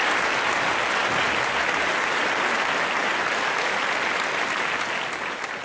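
Large crowd applauding steadily, fading out near the end.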